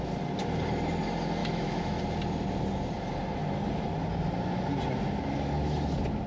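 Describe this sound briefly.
Renault Master camper van's diesel engine pulling away from a standstill and gathering speed, a steady engine and road-noise drone whose note shifts in steps as it goes up through the gears.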